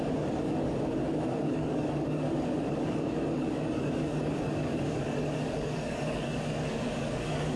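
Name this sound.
jet engine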